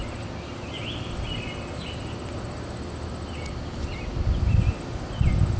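Insects trilling steadily in a high, even pulse, with scattered short chirps over it. A few low bumps come near the end.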